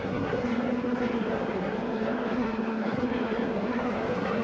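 Racing pickup trucks' engines running at speed on the circuit as a pack goes by, heard as a steady, even drone.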